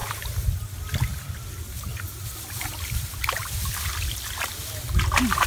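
Hands sloshing and splashing in shallow muddy water, groping through mud and grass for fish, in scattered short splashes over a low rumble. A voice starts near the end.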